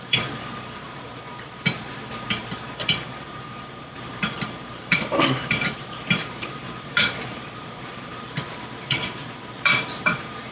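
Metal fork clinking and scraping on a dinner plate while food is cut and picked up: about a dozen sharp, irregularly spaced clinks.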